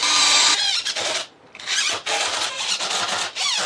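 DeWalt cordless drill boring an angled hole into a pressure-treated wood brace, running in several short bursts with its pitch rising as it spins up.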